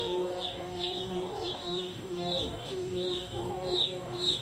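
Animal calls: short, high, falling peeps repeating about twice a second over lower, drawn-out calls.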